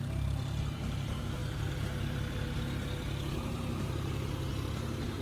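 John Deere 5045 D tractor's three-cylinder diesel engine running steadily under load while the tractor pulls a rotavator through flooded paddy mud.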